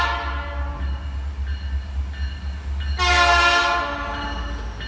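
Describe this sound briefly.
Diesel freight locomotive horn sounding at a grade crossing: a long blast, a short one and another long blast, over the low rumble of the locomotives' engines.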